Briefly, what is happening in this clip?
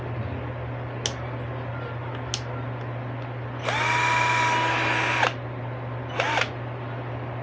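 Ingco 12V cordless drill: a few sharp clicks as its torque-setting collar is turned.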